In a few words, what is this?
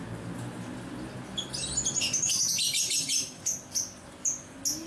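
lovebird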